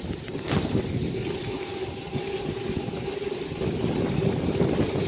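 Wind buffeting the microphone in rough gusts, with a faint steady hum underneath.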